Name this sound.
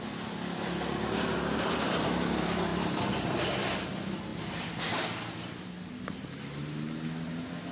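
engine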